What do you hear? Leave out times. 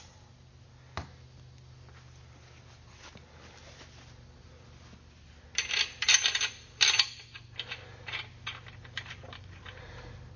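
Metal hand tools and main bearing caps and bolts clinking and clattering against a Mopar 383 big-block.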